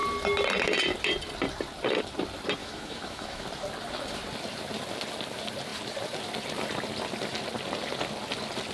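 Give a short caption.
A metal pot of greens boiling over a wood fire, with a steady bubbling hiss. Utensils knock and clink against the pot now and then, one clink ringing briefly.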